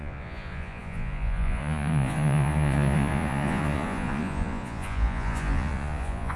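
A vehicle engine rumbling with a steady low hum. It swells about one and a half seconds in, holds for a couple of seconds, then eases off a little.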